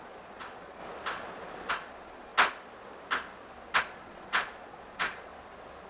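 Hand screwdriver turning a screw into the table to hold down the press's base bar, a short sharp tick with each turn, about eight ticks roughly two-thirds of a second apart, then stopping.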